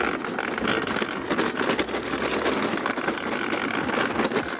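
Large plastic toy dump truck pushed along rough ground: its plastic wheels rolling and the toy trucks loaded in its bed rattling, a steady noisy clatter.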